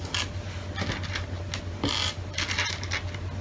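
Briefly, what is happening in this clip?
Small plastic LEGO pieces clicking and clattering against each other and the tabletop as they are pushed about and sorted by hand, in short scattered bursts.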